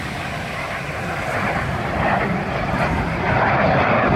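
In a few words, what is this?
aircraft engine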